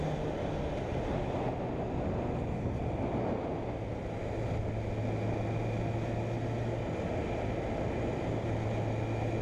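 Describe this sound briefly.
Suzuki Bandit 600's inline-four engine running under way, heard from the rider's position.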